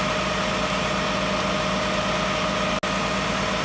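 Fire engine running steadily at the fire ground, driving its water pump: a constant loud drone with a steady hum, cutting out for an instant about three seconds in.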